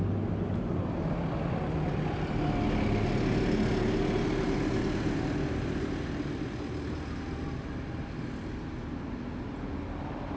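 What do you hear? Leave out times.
EMD G12W diesel-electric locomotive's 12-cylinder two-stroke engine working as it pulls a passenger train away from a station, with a steady low rumble.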